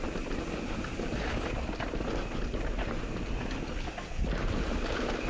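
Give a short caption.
Mountain e-bike riding a trail: a steady rushing of tyres on dirt and air past the microphone, with sharp knocks and rattles as the bike hits bumps, several of them across the stretch.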